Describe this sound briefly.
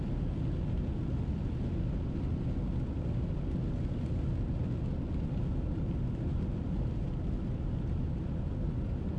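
Steady low drone of a car driving at highway speed, heard from inside the cabin: engine and tyre noise on a wet road, unchanging throughout.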